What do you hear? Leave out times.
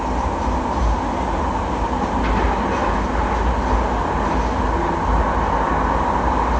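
MUNI light rail train running through a subway tunnel, heard from the cab: a steady rumble of wheels on rail.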